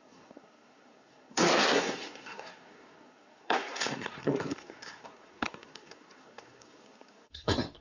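A single rifle shot about one and a half seconds in, sharp and ringing out as it fades, followed by a few quieter metallic clacks and clicks. Near the end comes a choppy run of rough knocking and rustling.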